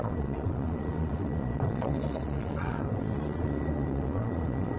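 Steady low rumble of a car ride heard from inside the vehicle, with a couple of light clicks about two seconds in.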